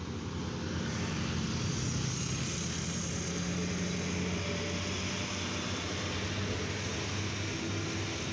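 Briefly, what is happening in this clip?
Diesel trucks pulling up a hill, engines running hard, mixed with motor scooters passing.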